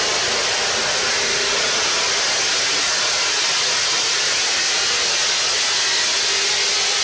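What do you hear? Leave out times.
358 cubic inch small-block Chevrolet race engine running loudly on the dyno.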